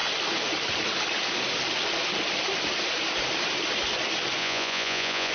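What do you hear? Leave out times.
Steady rushing of a flowing stream.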